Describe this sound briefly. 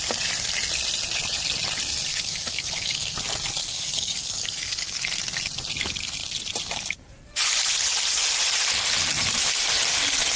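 Rohu fish pieces sizzling as they fry in hot oil in an iron kadai.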